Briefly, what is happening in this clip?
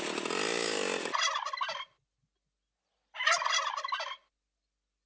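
A small motorbike engine runs with its pitch rising and falling.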